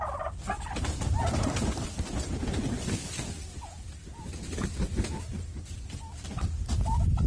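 Domestic turkeys making soft cooing calls, with a stretch of rustling and crackling handling noise in the middle.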